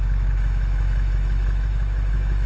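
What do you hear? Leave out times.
BMW M850i's twin-turbo 4.4-litre V8 and exhaust, running with a steady low rumble.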